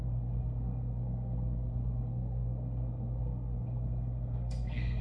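Steady low electrical hum, with a short breathy sound near the end.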